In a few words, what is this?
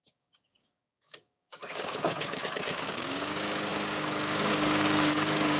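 lawn mower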